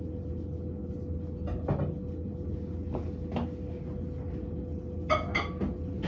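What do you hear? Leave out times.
Kitchen clatter: scattered light clicks and knocks of dishes and a cupboard being handled.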